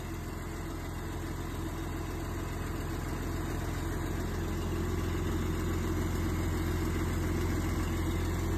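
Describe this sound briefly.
Truck diesel engine running to drive the hydraulics of a Unic A340K truck-mounted crane as the crane is worked by remote.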